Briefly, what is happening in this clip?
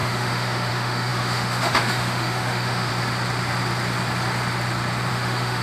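Concrete mixer truck's diesel engine running steadily while its drum discharges the test water, which gushes down the chute and splashes onto the ground.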